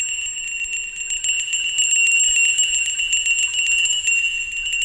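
A bell-like, steady high ringing tone with a fainter higher one above it and a fine metallic tinkling over both, starting suddenly out of silence: the ambient soundtrack of a butoh dance piece.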